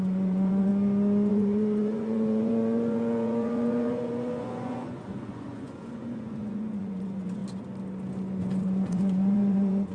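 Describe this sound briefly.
Mazda RX-8's two-rotor rotary engine heard from inside the cabin under hard acceleration near 7,500 rpm.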